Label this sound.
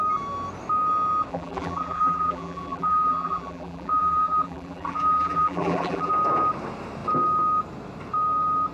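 reversing alarm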